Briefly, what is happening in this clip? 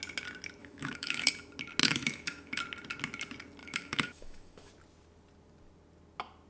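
Ice cubes clinking against a glass tumbler as iced coffee is stirred with a straw.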